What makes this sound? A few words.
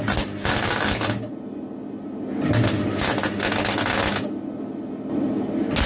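welder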